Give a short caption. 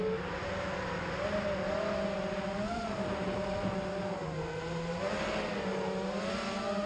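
FPV racing quadcopter's brushless motors and propellers whining, the pitch rising and falling as the throttle is worked during a fast low pass, over a steady rushing noise.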